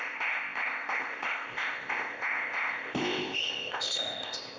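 Table tennis rally: the plastic ball clicking back and forth off the table and rackets at about three hits a second. About three seconds in comes a heavier hit, followed by scattered lighter ticks and short squeaks of shoes on the floor.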